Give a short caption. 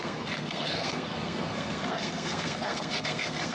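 Fillet knife cutting a fish fillet away from the skin, the blade scraping and rasping over tough skin and scales in short irregular strokes with small clicks.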